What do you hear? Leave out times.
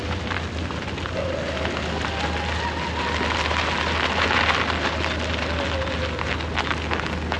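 Off-road side-by-side vehicle driving on a gravel road: a steady low engine drone under a continuous crackle of gravel under the tyres.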